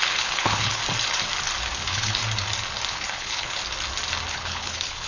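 Egg omelette batter frying in hot oil in a nonstick pan, a steady sizzle with a fine, continuous crackle.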